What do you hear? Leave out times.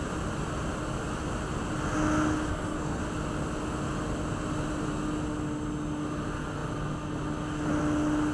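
RC Glasair Sportsman model plane's motor and propeller running in flight, heard from a camera strapped under the fuselage, over a rush of wind.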